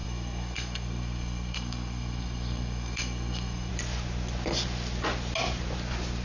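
Small metal parts of a portable record player's motor and idler-wheel assembly clicking and tapping as they are handled and fitted together. There is a scattering of sharp, separate clicks, and the loudest comes near the end.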